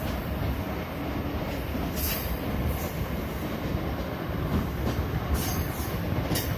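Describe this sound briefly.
A moving train running on the rails, heard from aboard.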